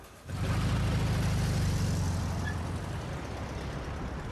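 A motor vehicle's engine running loudly and steadily, starting abruptly about half a second in and easing off slightly towards the end.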